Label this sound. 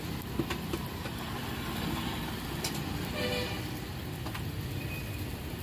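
traffic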